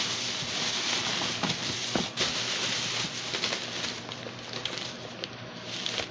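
Rustling and crinkling as things are rummaged through in a plastic tote of toys and bags: a steady papery hiss with many small clicks and taps.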